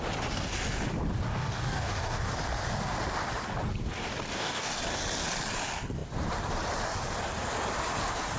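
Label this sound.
skiing on snow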